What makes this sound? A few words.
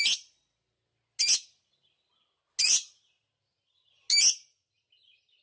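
lovebird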